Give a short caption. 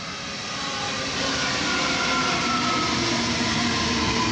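S-Bahn Stuttgart electric multiple unit approaching and running past close by: whining electric tones over the rumble of wheels on the rails.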